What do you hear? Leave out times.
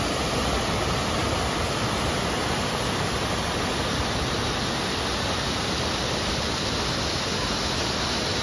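Steady, even rush of flowing water.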